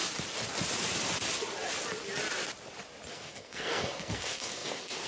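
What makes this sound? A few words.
leaves rustling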